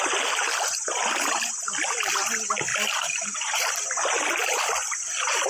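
Water splashing and sloshing close by, in irregular surges.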